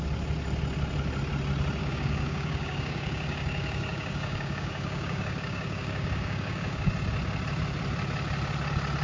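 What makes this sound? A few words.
diesel engine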